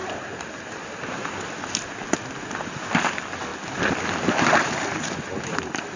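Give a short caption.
Soldiers moving on foot through grass and ferns: gear and vegetation rustling, many sharp clicks and snaps scattered throughout, and low voices.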